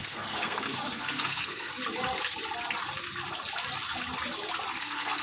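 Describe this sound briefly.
Water from a grooved stone wall fountain running down the slab and spilling over a ledge into a garden pond: a steady trickling and splashing.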